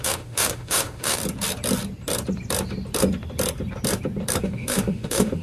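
Hand ratchet with a 10 mm socket clicking steadily, about four clicks a second, as it backs out the bolts holding the headlight housing.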